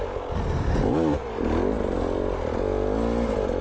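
Dirt bike engines: one idling steadily close by, while another enduro bike revs up and down in bursts as it is wheelied up a steep muddy rut.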